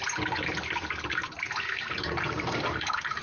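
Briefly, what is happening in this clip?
Water splashing and gurgling, continuous and irregular, as the dirty water in an asbestos-cement water tank is stirred and drawn off through a corrugated hose.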